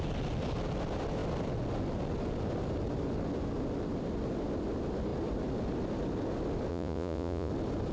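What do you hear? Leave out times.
Honda CBR600 sport bike's inline-four engine running at road speed under a heavy rush of wind on the microphone.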